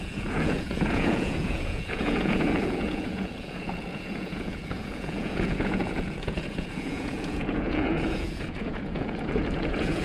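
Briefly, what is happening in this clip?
Mountain bike descending a dirt trail at speed: continuous tyre roll and rattle of the bike over rough ground, mixed with wind rush, dipping briefly a few times.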